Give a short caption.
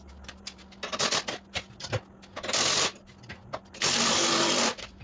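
Cordless drill spinning the screw of a scissor jack to lift a heavy touring motorcycle.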